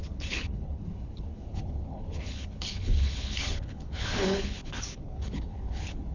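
Scattered soft rustles of long hair and cloth being handled and gathered, over a steady low rumble, with one brief pitched sound that falls in tone about four seconds in.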